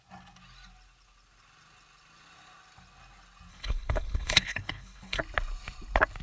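Handling noise from a camera being touched: a fingertip knocking and rubbing on the camera and its microphone, loudest as a burst of sharp knocks between about four and six and a half seconds, over a low rumble.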